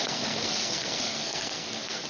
Sainte-Anne, Martinique - Trace des Caps
Sur le sentier reliant Sainte Anne à la plage des Salines, on entend l'océan en contre-bas, un hors bord, des oiseaux, en final l'appel d'une femme.